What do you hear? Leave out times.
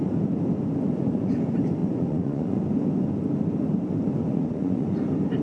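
Steady cabin noise of an Airbus A321-214 in its climb after takeoff: the CFM56 turbofans and the rush of air heard from inside the cabin as a low, even rumble.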